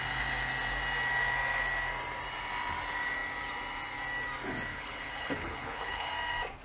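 DeWalt DCE580N cordless caulking gun's motor whining steadily on speed 3 as it drives the plunger and pushes sealant out of the tube, then stopping near the end.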